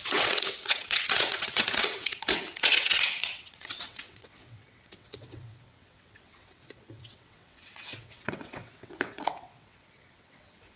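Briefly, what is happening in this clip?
Plastic wrapping crinkling and tearing as it is pulled off a plastic candy surprise ball, with scattered clicks and knocks of the hard plastic shell.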